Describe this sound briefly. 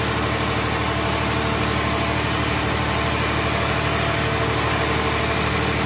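Mobile scrap car baler's hydraulic power unit running steadily with a constant hum as its grab crane loads a car shell.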